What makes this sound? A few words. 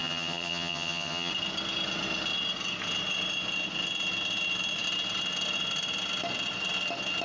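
exhaust pipe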